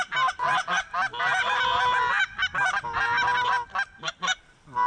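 A flock of geese honking, many overlapping calls following one another in quick succession.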